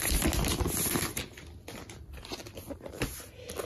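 Rustling and scraping of a vinyl record album's cardboard jacket being handled and turned over, busiest in the first second and a half, then quieter.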